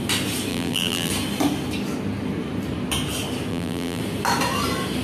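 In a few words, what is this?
cutlery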